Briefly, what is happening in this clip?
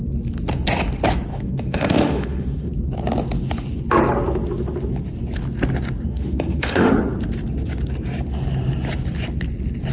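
A knife blade cutting and scraping along packing tape on a cardboard box, with tape tearing and the box knocking and scraping as it is handled and pried open. The sound comes as irregular sharp knocks and short scrapes over a steady low hum.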